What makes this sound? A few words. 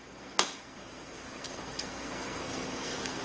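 noodle strainer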